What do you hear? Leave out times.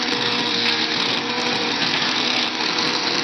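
2004 Bandit 280 wood chipper running and chipping branches as they are fed in: a loud, steady mechanical noise whose pitch shifts a few times as the load changes.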